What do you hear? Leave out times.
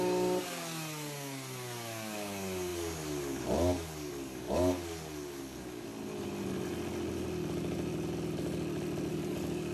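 Maruyama BC32A brush cutter's 32cc two-stroke engine held at high revs.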